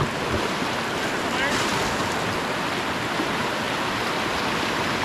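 Whitewater river rapids rushing steadily around the raft.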